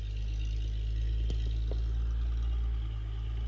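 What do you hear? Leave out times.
Heavy loaded cargo truck's diesel engine running low.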